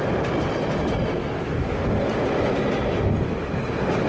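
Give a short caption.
Loaded container freight wagons rolling past close by: a steady, loud run of steel wheels on the rails.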